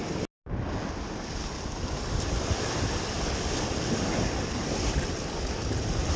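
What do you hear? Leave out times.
Ocean surf washing and breaking against the rocks of a jetty, with wind buffeting the microphone.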